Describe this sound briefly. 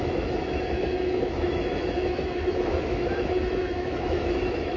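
Freight train of tank cars rolling past at speed, with a steady rumble of steel wheels on the rails. A steady tone runs under it throughout.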